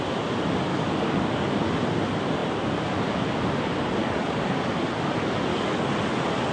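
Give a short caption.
Ocean surf breaking and washing on a beach.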